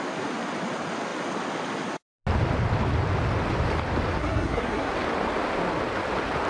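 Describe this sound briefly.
Shallow river water rushing over a rocky riffle: a steady, even hiss.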